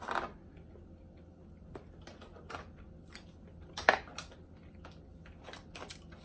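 Fingers picking through a tray of boiled seafood, crab and mussel shells clicking and crackling against each other in small scattered clicks, with one louder click about three and a half seconds in.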